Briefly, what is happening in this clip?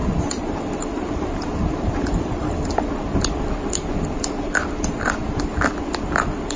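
A person biting and chewing crunchy snack sticks close to the microphone.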